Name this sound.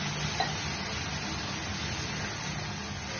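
sizzling pan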